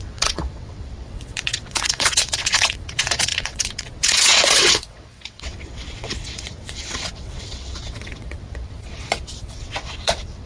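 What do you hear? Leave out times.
Paper stationery and its packaging handled close to the microphone: sticker sheets, cards and sticker flakes rustling, rubbing and tapping.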